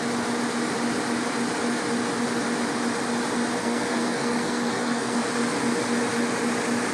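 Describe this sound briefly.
Electric radiator cooling fans running steadily: an even rush of moving air over a constant hum from the fan motors and blades. The fans are drawing air, and the smoke with it, through the radiator.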